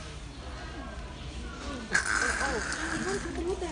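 People talking faintly in the background over a low hum, with a brief harsh, hissing sound that starts suddenly about two seconds in and lasts about a second.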